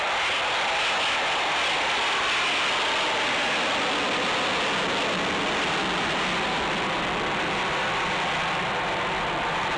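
Military jet aircraft flying low and climbing away, its jet engine noise very loud and steady, near the limit of the microphone.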